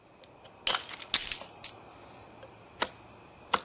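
Knapping tool striking the edge of a Florida coral preform: a run of sharp stone clicks, about five in four seconds. The loudest come between one and two seconds in, one with a brief glassy ring.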